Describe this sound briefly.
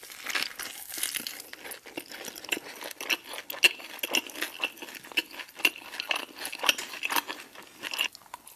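Close-miked chewing and biting of a soft-tortilla street taco: a dense, continuous run of small crunches and mouth clicks.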